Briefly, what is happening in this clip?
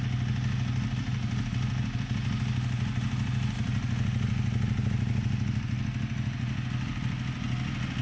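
Ducati 1098R's 1198 cc L-twin engine idling steadily on a paddock stand.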